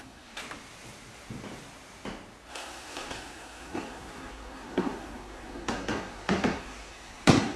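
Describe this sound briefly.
Loud, heavy breathing from the man being massaged.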